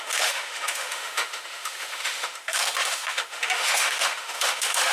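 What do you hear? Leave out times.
Stiga rod hockey game in play: a fast, irregular clatter of hard plastic clicks and knocks as the rods are pushed and twisted and the plastic players, puck and boards strike one another.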